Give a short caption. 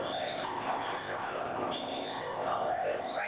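A basketball being dribbled and played on a hardwood gym floor, with short high squeaks of shoes and a crowd talking, all echoing in a large gym.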